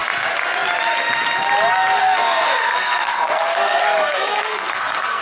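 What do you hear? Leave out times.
Many voices shouting in a gym during a basketball game, with a basketball bouncing on the hardwood floor.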